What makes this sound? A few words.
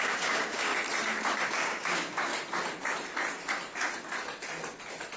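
applause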